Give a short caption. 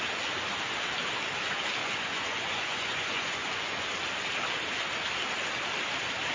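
Heavy rain falling steadily, water streaming off a tiled roof edge and splashing onto wet ground.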